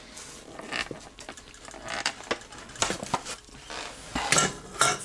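Kitchen handling sounds: a measuring cup of bread flour emptied and tapped into a bread machine pan, with scattered light knocks and clicks as utensils are handled.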